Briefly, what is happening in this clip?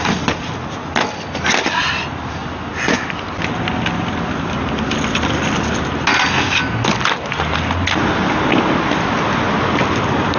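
Aggressive inline skates rolling over concrete and grinding along a metal handrail, with a string of sharp clacks and knocks from the skates hitting the rail and landing, over repeated attempts.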